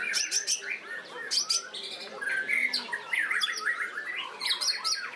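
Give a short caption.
Several caged white-rumped shamas (murai batu) singing at once in a songbird contest: a dense, unbroken mass of overlapping whistled phrases and rapid chattering notes.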